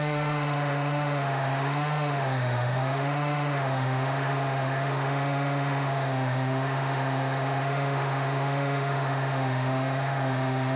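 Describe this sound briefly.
Stihl MS880 two-stroke chainsaw with a 42-inch bar on an Alaskan mill, ripping lengthwise through an ash log at full throttle.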